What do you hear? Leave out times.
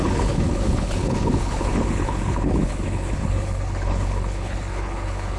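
Diesel engines of a JCB 3DX backhoe loader and a farm tractor running steadily at work.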